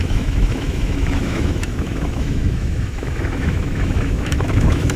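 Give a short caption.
Mountain bike ridden over a dry dirt singletrack: wind rushing over the microphone and tyres rolling on dirt and gravel, with frequent sharp clicks and rattles from the bike.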